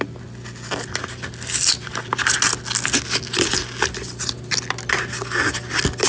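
Peel-off seal being ripped off the mouth of a plastic supplement bottle, with a loud tearing rip about one and a half seconds in. Many short crinkling and scratching noises follow as fingers pick at the torn seal and the bottle's opening.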